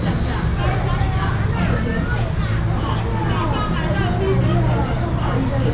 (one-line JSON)
{"title": "Zhongshan Rd., Dalin Township - vendors peddling", "date": "2018-02-15 10:27:00", "description": "vendors peddling, Market selling sound, lunar New Year, traffic sound\nBinaural recordings, Sony PCM D100+ Soundman OKM II", "latitude": "23.60", "longitude": "120.46", "altitude": "37", "timezone": "Asia/Taipei"}